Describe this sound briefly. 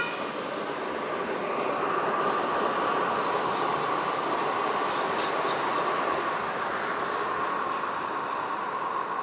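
Sacramento RT light rail train running past on street track.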